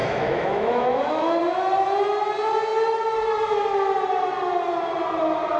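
A siren winding up over about two seconds, then slowly winding down in pitch and running on, one long wail.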